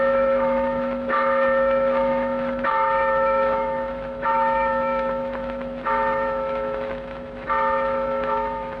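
Church bell tolling slowly, one stroke about every second and a half, each left to ring out into the next: the knell rung to announce the miners killed in the pit disaster.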